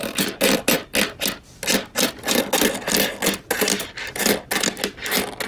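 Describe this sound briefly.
Canadian nickels clinking and clattering against one another as a row from an opened coin roll is pushed and spread across a tabletop by hand: quick irregular runs of small metallic clicks.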